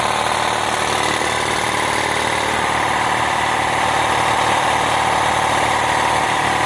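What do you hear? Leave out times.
DeWalt 60-gallon vertical stationary air compressor (model DXCMLA3706056) running steadily: its oil-lubricated, belt-driven pump and 3.7 hp electric motor working at an even, unchanging pace.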